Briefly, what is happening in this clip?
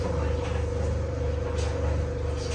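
A steady hum with a thin steady tone, with scattered light taps and clicks as a person and a puppy move about on the kitchen floor.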